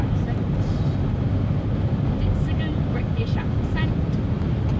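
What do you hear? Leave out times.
Steady low rumble of a car on the move heard from inside the cabin.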